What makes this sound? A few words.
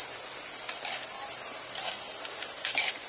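insects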